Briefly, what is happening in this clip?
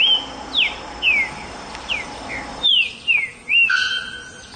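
Green-winged saltator (trinca-ferro) singing: phrases of short, clear whistled notes, each sliding up or down, in several bursts with pauses between.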